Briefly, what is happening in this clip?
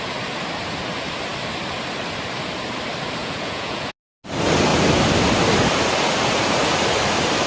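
Steady rush of a 21-metre rainforest waterfall running full in the rainy season.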